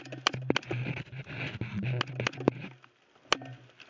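Small-arms fire: irregular sharp cracks, about ten in the first three seconds and the loudest one about three and a half seconds in, over a low steady hum that stops near the three-second mark.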